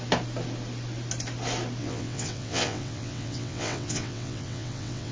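Computer mouse clicking irregularly, some clicks in quick pairs, as menus are opened and chosen, over a steady low hum.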